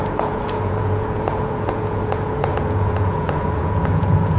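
Light, irregular taps and ticks of a stylus on a tablet screen during handwriting, over a steady low background hum.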